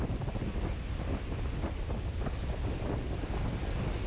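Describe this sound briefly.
Strong wind buffeting the microphone, with surf breaking and washing up the beach underneath.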